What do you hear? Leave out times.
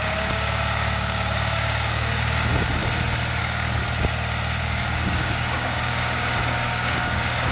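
Gehl 360 skid steer loader running steadily as it is driven and its loader arms are raised.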